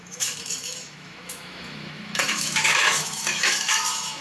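Metal tongs clinking and clattering against a stainless steel bowl and the plastic rattles in it, a run of clinks starting about halfway through and loudest a little after.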